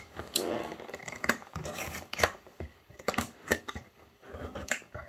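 Cardboard shipping box being handled and its packing tape cut with a box cutter: irregular sharp clicks, taps and scrapes.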